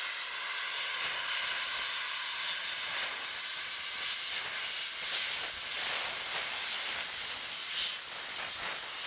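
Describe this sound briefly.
Boeing 777's twin GE90 turbofan engines at taxi power as the jet rolls past: a steady rushing hiss with a high whining tone.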